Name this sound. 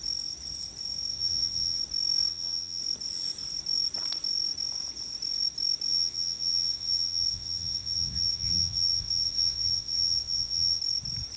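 insects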